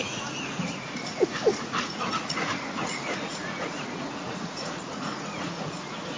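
A Doberman and a Staffordshire bull terrier playing rough, with two short whines close together about a second in and scattered light clicks and scuffs.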